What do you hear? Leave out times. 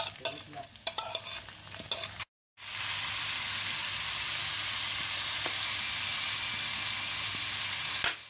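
Baguio beans and carrot strips sizzling in hot oil in a frying pan.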